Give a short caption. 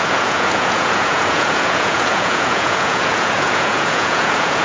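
Steady, even hiss of rain falling on a plastic greenhouse roof, with no single sound standing out.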